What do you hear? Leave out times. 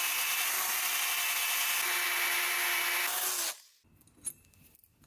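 Cordless drill boring a mounting-bolt hole into an aluminum heat-sink block.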